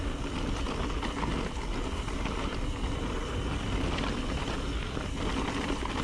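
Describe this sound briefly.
Mountain bike rolling fast down dry dirt singletrack.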